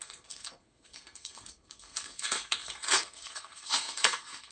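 Soft crinkling and rustling of packaging as small gift items are handled, coming as a scatter of short crackles and light taps.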